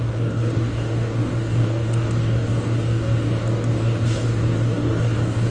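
Steady low hum and hiss of background machinery running, with a faint tick about four seconds in.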